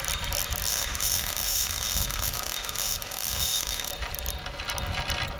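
Spinning reel being cranked, a rapid run of gear clicks that stops a little before the end, over a low wind rumble on the microphone.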